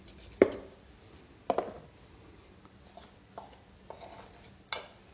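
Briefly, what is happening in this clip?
Scattered light taps and knocks of a spoon against a mixing bowl as dry cornflour is stirred.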